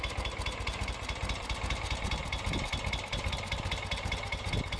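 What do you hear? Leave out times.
Moto Guzzi V7 850 GT California's air-cooled 90-degree V-twin idling steadily, with an even exhaust beat.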